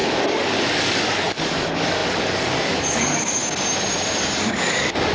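Street traffic with a tram running by: a steady rumbling noise, with a faint, thin high-pitched squeal for a couple of seconds past the middle.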